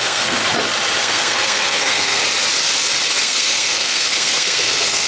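Onion and tomato masala frying in oil in a non-stick kadhai, a steady sizzle with bubbling that grows slightly louder.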